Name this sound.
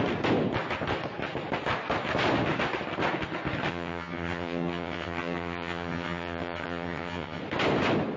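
firecracker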